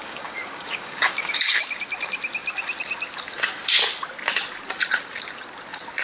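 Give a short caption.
Wet eating sounds from steamed chicken feet being gnawed and chewed: scattered smacks, sucking and sharp clicks.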